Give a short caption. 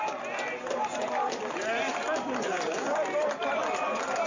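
Crowd chatter at a football pitch: many voices talking and calling out over one another, none clear.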